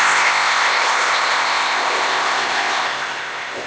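Diesel engine of a JR Hokkaido Kiha 40-series railcar running under power as the train pulls away from the station right below. The sound is loud and steady, then falls away about three seconds in as the last car draws off.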